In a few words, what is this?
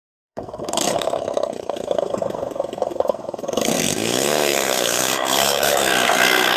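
motorcycle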